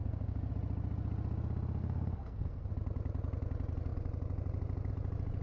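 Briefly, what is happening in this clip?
1988 Harley-Davidson Heritage Softail's 1340 cc Evolution V-twin motorcycle engine running steadily.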